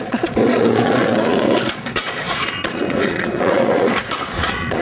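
Skateboard wheels rolling on rough asphalt, a steady rumbling roll, with a few sharp clicks and knocks from the board.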